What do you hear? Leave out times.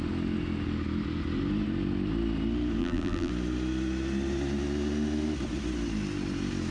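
BMW S1000RR's inline-four engine running under way at low speed.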